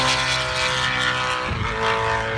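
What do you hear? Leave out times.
High-performance car engine at full throttle as the car runs down the airstrip.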